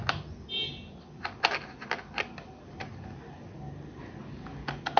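Godox X1T-C flash trigger being mounted on a DSLR's hot shoe: a series of small, sharp plastic-and-metal clicks and taps as the foot slides into the shoe and is handled. A brief high-pitched tone sounds about a second in.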